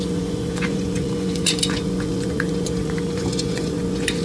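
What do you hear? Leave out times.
A teacup poodle puppy eating dry kibble from a stainless steel bowl: irregular crunches and clicks as pieces knock against the metal, in scattered clusters, over a steady low hum.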